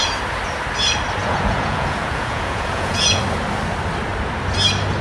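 A bird calling: four short, high chirps spaced a second or two apart, over a steady outdoor background hiss.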